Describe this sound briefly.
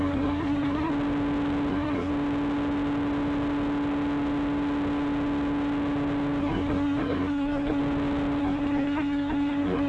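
Model airplane's engine running steadily at high throttle, recorded from a camera on board, very loud and close with a constant drone and rushing air noise.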